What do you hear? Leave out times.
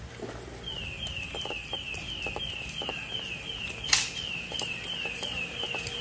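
Outdoor town-square ambience with a steady low hum and scattered light clicks.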